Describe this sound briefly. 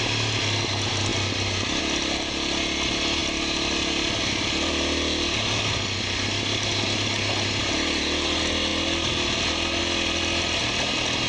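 Honda NX250's single-cylinder four-stroke engine running as the bike rides along a dirt trail, its pitch rising and falling with the throttle, over steady wind noise.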